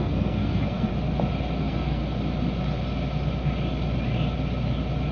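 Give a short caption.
Iron tea kettle simmering: a steady low rumble and hiss.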